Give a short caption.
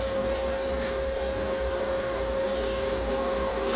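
Eggs frying in coconut oil in a steel wok over a gas burner, a steady sizzle with a faint steady hum underneath.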